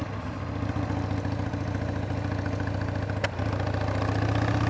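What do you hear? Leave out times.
A 1997 Harley-Davidson Sportster 1200's air-cooled Evolution V-twin running under way.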